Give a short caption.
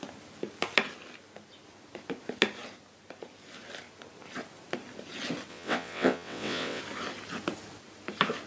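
A silicone spatula folding thick, airy egg batter in a glass bowl: irregular wet scrapes and squelches with sharp taps of the spatula against the glass.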